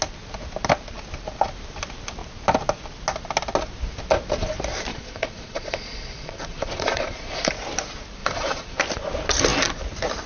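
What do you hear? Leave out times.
Handling noise from the plastic case of an Atari XC12 cassette recorder: irregular light clicks, taps and scrapes of plastic as it is moved, turned over and its cable tucked in.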